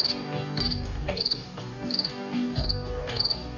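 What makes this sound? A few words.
cricket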